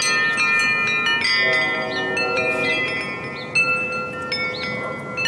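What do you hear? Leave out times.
Large wind chime with long metal tubes.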